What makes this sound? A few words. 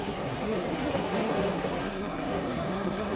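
freight train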